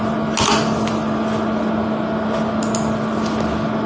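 A computer keyboard key struck sharply once about half a second in, with a few faint key clicks later, over a steady low hum.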